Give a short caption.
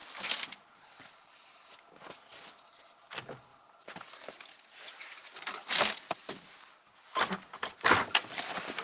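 Scattered knocks, scrapes and rustles as an old wooden plank door of a log cabin is handled and pulled open, with footsteps in snow and on wooden boards.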